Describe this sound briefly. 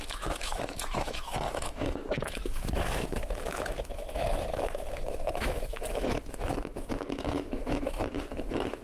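Biting and crunching of frost-covered ice chunks, a dense, steady run of crisp crackles and crunches.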